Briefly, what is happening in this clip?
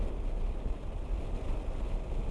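Motorcycle riding at speed: steady wind rush on the microphone over the engine.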